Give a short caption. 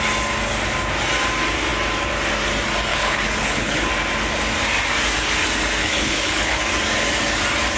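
Steady mechanical hum of running machinery, with several steady tones over a low rumble, unchanging throughout.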